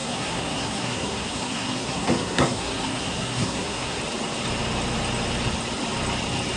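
Steady low engine hum, like a vehicle idling, with a few light knocks about two and a half seconds in as a jacked-up car's front wheel is rocked and turned by hand to check the ball joints and wheel bearing for play.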